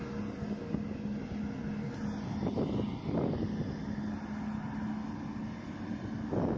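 A Sukhoi Superjet 100's twin PowerJet SaM146 turbofan engines running while the airliner is on the ground: a steady hum over a continuous rush. There are brief swells of noise about two and a half seconds in and again near the end.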